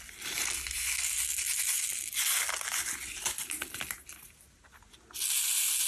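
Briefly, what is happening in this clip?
A small plastic zip bag of resin diamond-painting drills crinkling as it is opened and the drills are poured into a sorting tray.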